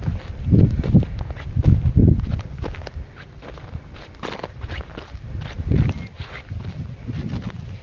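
Footsteps crunching over loose, broken rock on a stony slope, with small stones clicking and shifting underfoot at an uneven walking pace.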